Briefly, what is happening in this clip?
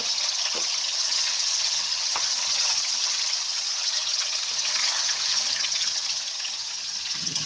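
Pieces of murrel fish shallow-frying in hot oil in an aluminium pot: a steady sizzle with crackles, with a few light taps of a metal spatula as the pieces are turned.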